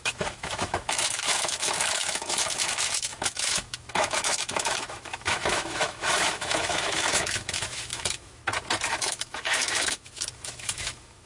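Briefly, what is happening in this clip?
Foil trading-card packs crinkling and a cardboard card box being handled and opened, with irregular tearing and rustling of packaging.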